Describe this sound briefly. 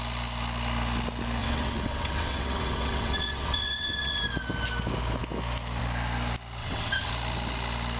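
John Deere 35G compact excavator digging, its diesel engine running steadily under hydraulic load.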